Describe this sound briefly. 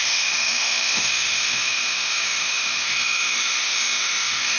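Electric pet hair clippers running steadily as they shave a dog's fur away from infected bite wounds.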